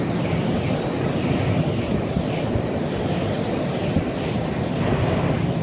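Steady wind gusting over the microphone, mixed with surf breaking and washing against a rocky shore in choppy seas.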